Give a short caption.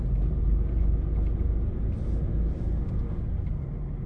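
DAF truck's diesel engine running while the truck drives slowly, heard inside the cab as a steady low rumble, with many short clicks and rattles.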